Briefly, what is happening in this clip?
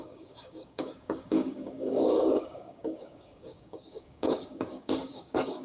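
Chalk on a chalkboard while a line of words is handwritten: a quick irregular run of sharp taps and short scrapes.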